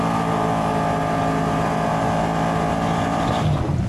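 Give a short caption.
Drift car engine at full revs through a drift.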